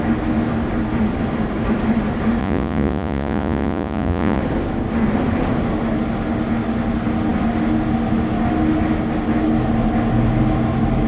馬公港, Penghu County - Ice making factory
In the fishing port, Ice making factory, The big blocks of ice delivered to the fishing boat
Zoom H2n MS+XY
22 October 2014, ~07:00